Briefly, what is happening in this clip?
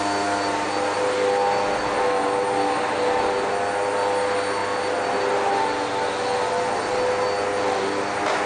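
Hoover WindTunnel Whole House Rewind upright vacuum running on its hard-floor setting over tile, a steady motor whine and rush of air.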